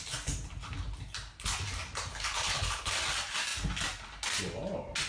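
Wrapping being pulled and peeled off a toy surprise ball: uneven bursts of rustling and crinkling, loudest about two and a half seconds in, dying down near the end.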